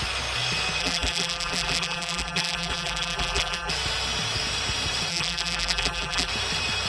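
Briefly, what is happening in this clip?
Angle grinder with a cutoff wheel cutting through half-inch threaded metal pipe held in a vise, a steady high-pitched whine.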